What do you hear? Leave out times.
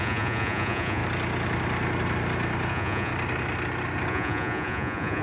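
Tractor diesel engine running steadily at about 1800 rpm, with the Mayur thresher it drives running along with it as it threshes isabgol. The engine is under no load, its speed even throughout.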